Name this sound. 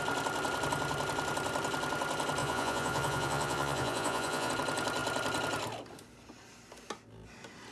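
sewing machine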